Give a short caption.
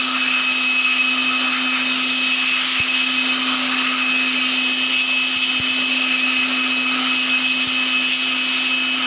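Handheld electric blower running steadily with a high whine, drying a freshly washed-out screen-printing screen.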